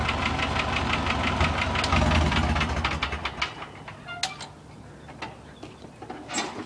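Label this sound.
tractor engine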